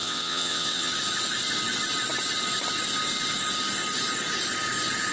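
Chorus of cicadas: several steady, overlapping high-pitched drones with a fine pulsing, together sounding like a symphony.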